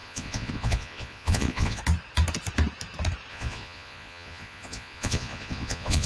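Typing on a computer keyboard: runs of quick key clicks, pausing for about a second and a half past the middle before more keystrokes near the end.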